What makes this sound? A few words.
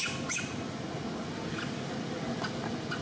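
animal call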